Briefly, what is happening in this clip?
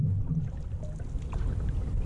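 Wind buffeting the microphone of a camera mounted on a canoe, a gusting low rumble, mixed with water sounds from the canoe being paddled.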